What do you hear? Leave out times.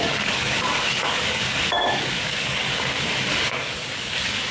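Pumpkin cubes sizzling and frying in butter with onion and garlic in a stainless steel pot while a wooden spoon stirs them. A steady frying hiss runs under irregular sharp knocks of the spoon and food against the pot.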